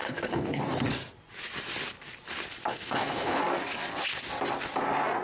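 Cardboard box scraping and a soft foam wrapping rustling as a dome camera is pulled out and unwrapped by hand, with scattered small clicks and knocks.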